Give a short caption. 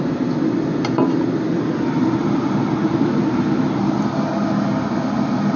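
Steady whirring hum of a kitchen fan running.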